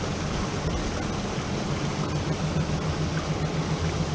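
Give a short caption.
Motorboat engine running at a steady pitch.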